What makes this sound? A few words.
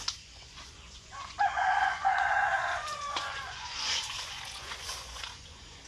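rooster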